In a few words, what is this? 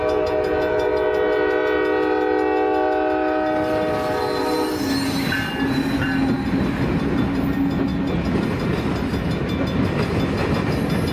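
freight train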